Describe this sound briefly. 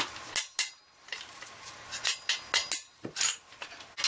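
Bicycle frame and metal parts being handled in a repair stand.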